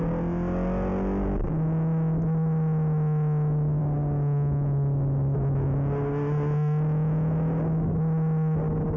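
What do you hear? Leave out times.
Ferrari F430 F1's V8 engine heard from inside the cabin, running hard on track.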